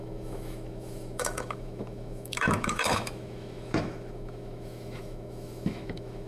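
Stainless steel mixing bowl and wire sieve clattering as they are handled and set down on a table: a few sharp metallic clinks and knocks, the loudest pair about three seconds in.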